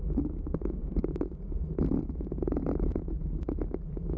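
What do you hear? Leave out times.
Wind buffeting an action camera's microphone on a bicycle descending fast, at about 40–50 km/h, over the low rumble of tyres on cracked asphalt. Frequent small knocks and rattles come through from the rough road surface.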